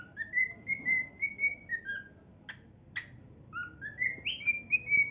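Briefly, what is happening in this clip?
Cockatiel singing: whistled phrases that rise and fall in pitch, broken up by bursts of quick chirps.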